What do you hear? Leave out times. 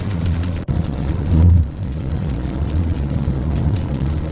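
Steady road noise inside a car cabin driving on a wet highway in the rain.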